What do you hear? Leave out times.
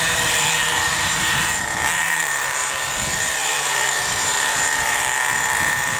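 Small two-stroke nitro glow engine of an HPI Bullet MT 3.0 RC monster truck running at a high-pitched whine, its revs rising and wavering now and then as the truck drives about. The carburettor is back at its default settings, so the engine is not tuned for top performance.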